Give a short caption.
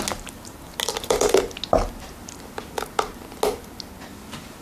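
A metal ladle stirring thick blended pumpkin soup in an enamelled pot: irregular wet, squelching scrapes and sharp clinks of metal against the pot.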